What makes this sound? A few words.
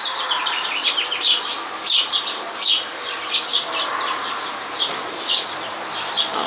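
bird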